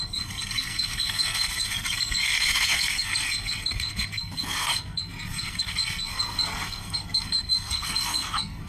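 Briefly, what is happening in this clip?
Hands crumbling, rubbing and sifting dry dusty powder in a plastic bowl, giving soft rough crunches in an uneven rhythm. Behind it a bird chirps in a fast, steady, high-pitched trill.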